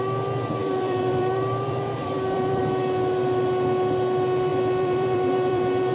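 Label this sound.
vacuum cleaner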